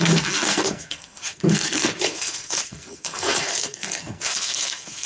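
Fingers picking at and peeling packing tape off a cardboard box, with irregular scratching, ripping and crinkling of tape against cardboard as the box is opened.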